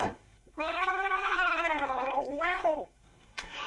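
A man gargling mouthwash: a loud voiced gargle lasting about two seconds, its tone wobbling throughout, followed by a short breath out near the end.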